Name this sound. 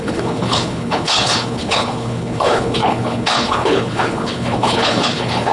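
baby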